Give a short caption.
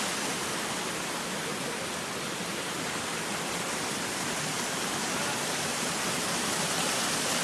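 Water cascading over rocks in a rocky creek, a steady rush of white water.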